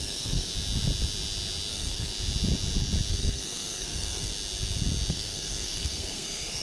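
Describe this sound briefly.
Tattoo machine running steadily with a high-pitched whir, over irregular low rumbles.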